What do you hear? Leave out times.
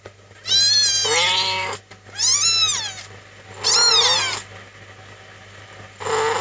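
Nursing kittens meowing while they jostle for teats at their mother.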